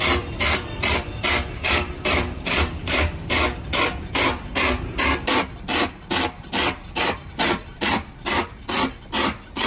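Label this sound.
hand rasp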